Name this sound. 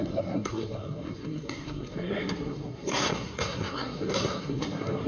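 badminton racket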